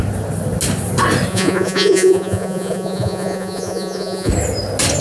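A football being kicked: a dull thud right at the start, and another about four seconds in, with a few lighter clicks between.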